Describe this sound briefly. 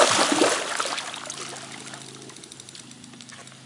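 A hooked carp splashing and swirling at the surface beside a landing net.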